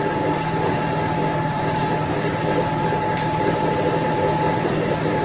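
Steady electrical hum with a constant high tone over even background noise, and a few faint clicks.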